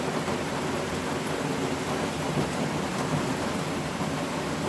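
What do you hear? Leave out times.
Steady rain in a thunderstorm.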